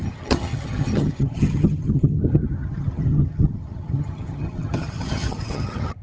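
Wind buffeting the microphone: a loud, gusting low rumble, with a few light clicks from plastic seed trays being handled.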